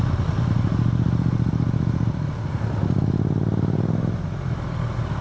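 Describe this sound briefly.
Motorcycle engine running as the bike slows and rolls along at low speed.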